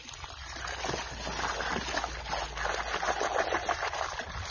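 Water running into a bucket of foamy, soapy water, with irregular splashing as a hand scrubs plastic toys in it.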